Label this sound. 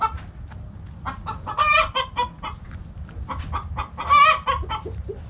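chicken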